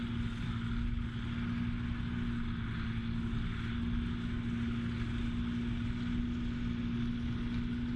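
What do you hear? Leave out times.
Massey Ferguson 2640's six-cylinder diesel working under steady load, driving a JF forage harvester as it chops grass and blows it into a trailer. The engine and harvester make a continuous, even drone with one strong steady hum, mixed with the smaller tractor running alongside.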